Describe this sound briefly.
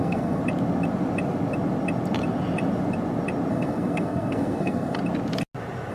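Steady low rumble of a car's engine and road noise heard inside the closed cabin.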